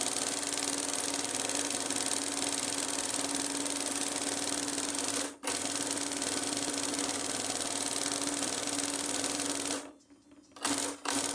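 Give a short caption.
Industrial embroidery sewing machine stitching gold cord at high speed: a steady, loud mechanical whirr with a constant hum.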